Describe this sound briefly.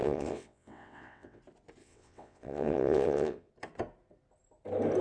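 Electric sewing machine stitching through a fabric pouch in three short runs, the motor pitch rising as each run starts.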